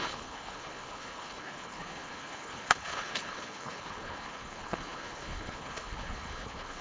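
Steady insect hum over a light outdoor hiss, opening with a brief rustle of a tarp being dropped. About three seconds in comes a single sharp crack, the loudest sound, of a dry stick snapping, with a smaller crack half a second later.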